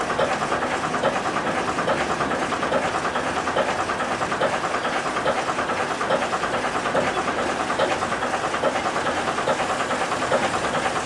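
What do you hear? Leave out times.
Engine of a small Ransomes shunting locomotive running steadily at idle.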